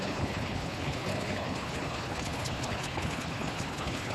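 Muddy flash-flood water rushing down a gully, a constant loud rush.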